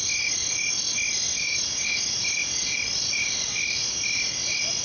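Crickets and other night insects chirping: a steady high trill with a slower chirp that repeats evenly about twice a second.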